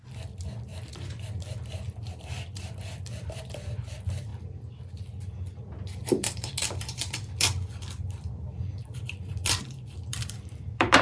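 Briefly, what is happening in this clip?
A steady low rumble, with scattered clicks and knocks on top, two of them louder than the rest.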